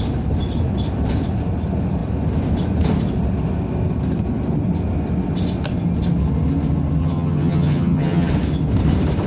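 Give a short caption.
Interior of a NABI 45C-LFW compressed-natural-gas city bus under way: the engine and road noise run continuously, with clicks and rattles from the cabin in the first part.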